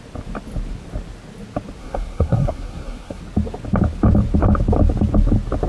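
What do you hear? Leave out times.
Irregular knocks, taps and rubbing on a plastic fishing kayak's hull and fittings as the angler handles the rod and reels in a fish.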